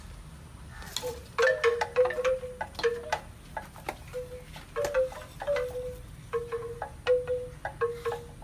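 Wind chime ringing: irregular light strikes from about a second in, each note ringing briefly at much the same pitch, several in quick succession at times.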